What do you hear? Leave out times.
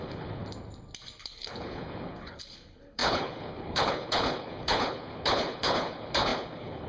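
Semi-automatic pistol shots in an indoor range, each a sharp crack with a short echo off the walls.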